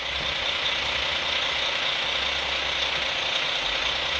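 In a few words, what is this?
truck engine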